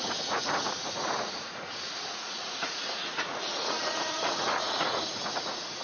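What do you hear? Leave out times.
Keihan 3000-series electric train rolling past close by, its wheels clacking over the rail joints under a steady rushing noise.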